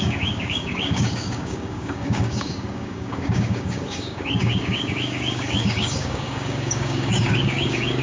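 A caged bird chirping in quick runs of about four or five notes a second, three runs with pauses between, with other short, higher bird calls scattered through. A steady low rumble runs underneath.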